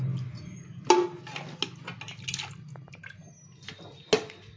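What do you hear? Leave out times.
Metal spoon clinking and scraping irregularly against a large aluminium pot and colander as drained rice is spooned over chicken to layer a biryani.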